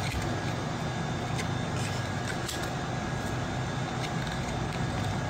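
Trading cards being slid off a stack and flipped in the hand, giving a few sharp card clicks, the loudest a little under halfway through, over a low steady hum.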